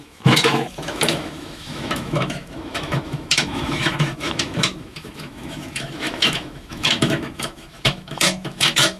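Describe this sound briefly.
Metal clinks, knocks and scrapes of a small steel tent wood stove being handled and put together by hand, its legs fitted into their sockets and fastened with small pins. The clicking goes on throughout.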